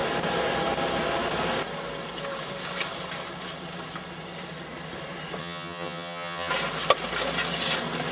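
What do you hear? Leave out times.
Jeep engine running steadily at slow trail speed, heard from inside the vehicle.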